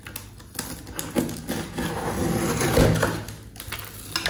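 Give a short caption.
A corrugated cardboard shipping box being opened by hand: flaps pulled and folded back, and crumpled brown kraft packing paper rustling and crinkling as it is pulled out, in an irregular run of scrapes and rustles. A few sharper knocks stand out.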